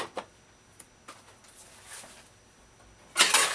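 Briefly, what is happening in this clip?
Aluminium pressure cooker pot and lid clanking as they are handled.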